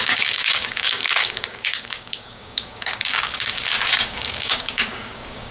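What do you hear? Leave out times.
Clear plastic film being crumpled and crinkled in a hand.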